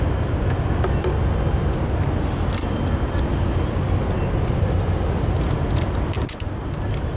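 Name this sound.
wind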